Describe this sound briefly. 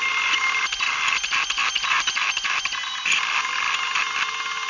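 3D printer converted to a pen plotter, its stepper motors whining in several steady high tones as the head draws PCB traces, the pitch shifting as the moves change and with many short ticks at changes of direction.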